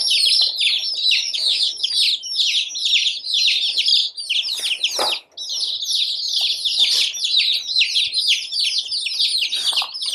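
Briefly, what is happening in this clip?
A large flock of baby chicks peeping nonstop, many high, rapid peeps overlapping into a continuous chorus.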